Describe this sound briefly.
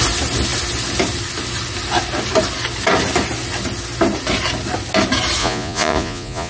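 Metal spoon stirring and scraping through milk poured into a butter-and-flour roux in a stainless steel pan, over a low sizzle.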